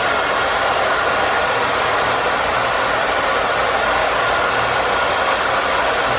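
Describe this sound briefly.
Handheld hair dryer blowing steadily on a customer's hair, a constant rush of air with a thin steady whine running through it.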